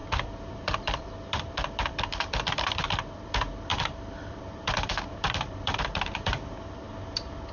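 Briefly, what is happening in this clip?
Typing on a computer keyboard close to the microphone.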